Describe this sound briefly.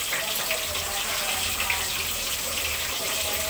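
Coconut-milk sauce simmering in a metal pan on a gas stove as it reduces and thickens, a steady bubbling hiss with small crackles.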